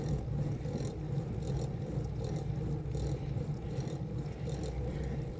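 Steady low rumble of wind and road noise on a bicycle-mounted camera's microphone while riding, with light high ticks about two to three times a second.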